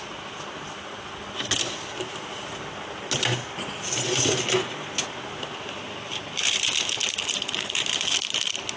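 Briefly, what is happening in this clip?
Food containers and dishes being handled in an open refrigerator.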